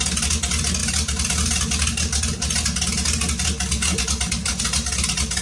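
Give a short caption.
MerCruiser 350 Magnum V8 in a 1994 Scarab sterndrive boat idling steadily while warming up, run on a garden hose to the drive, with a rapid, even beat from the exhaust.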